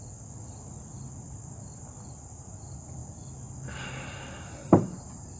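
Steady high-pitched chorus of insects outdoors, with a soft brief hiss about three and a half seconds in and a single sharp knock about four and a half seconds in.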